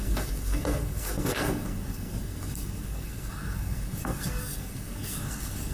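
An eyeshadow palette being lowered and set down, with a sharp knock about half a second in. A few softer clicks and faint rustling of handling follow.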